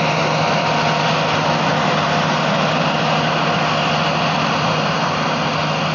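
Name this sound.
tractor engine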